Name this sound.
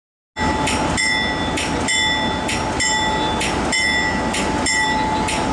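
locomotive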